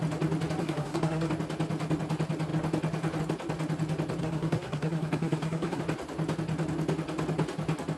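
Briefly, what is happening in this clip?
CNY E900 computerized embroidery machine stitching: a rapid, continuous rattle of needle strokes over a steady motor hum.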